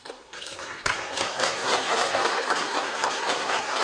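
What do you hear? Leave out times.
A small group of people applauding.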